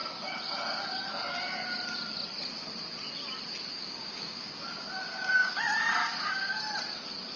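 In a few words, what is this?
rooster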